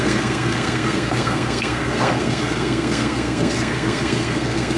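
Ground beef in beef broth simmering in a frying pan, a steady bubbling sizzle as the liquid reduces, with a wooden spoon stirring through the mixture.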